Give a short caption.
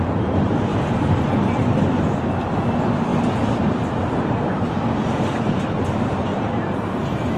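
Double-stack intermodal freight train cars rolling past.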